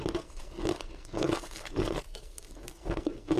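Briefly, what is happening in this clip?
Close-up crunching and chewing of crushed ice.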